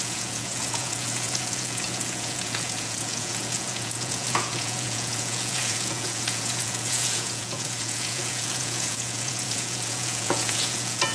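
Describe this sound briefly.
Chopped onions with cumin seeds sizzling steadily in hot oil in a nonstick frying pan, as they soften in the first stage of the sauté. A wooden spatula stirring them knocks and scrapes against the pan a few times.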